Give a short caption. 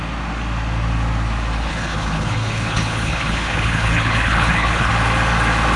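A diesel engine running steadily, growing gradually louder.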